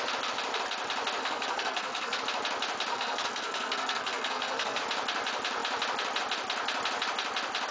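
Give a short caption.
A 12 HP Briggs and Stratton mower engine running steadily with an even firing rhythm. It is running on a rich fuel mixture, its oxygen sensor reading close to 1 volt.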